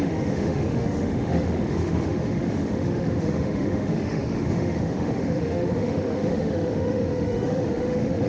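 Jet airliner cabin noise in flight: the steady rumble of the engines and rushing air, with a steady droning tone running through it.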